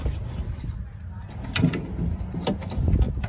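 Scattered light clicks and knocks of a plastic interior door handle unit being handled and fitted against the sheet-metal inner door of a 1995–98 Chevy pickup, over a low steady rumble.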